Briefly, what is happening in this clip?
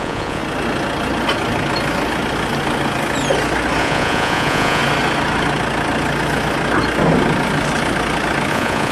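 Large Doosan diesel forklift running and revving as it works hardwood logs.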